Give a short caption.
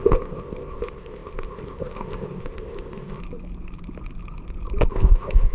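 Muffled water noise picked up by a camera held underwater: sloshing and gurgling, with scattered sharp clicks.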